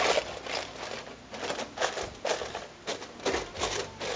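Aluminium foil crinkling in irregular bursts as it is crimped by hand around the rim of a pan.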